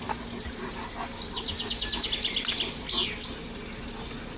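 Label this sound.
bird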